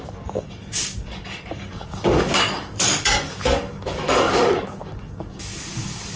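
A run of short sharp knocks and clatters, several in quick succession, the loudest about two seconds in; then a faint steady hiss.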